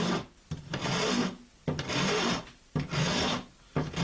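Fine side of a farrier's rasp filing cow bone: about four long push strokes, each a loud rasping scrape with a short pause between, doing bulk shaping on a bone fish hook blank.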